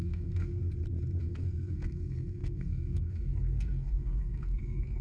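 Wind buffeting an action camera's microphone as a steady low rumble, with sharp clicks and clacks of skis and ski gear and faint voices of skiers nearby.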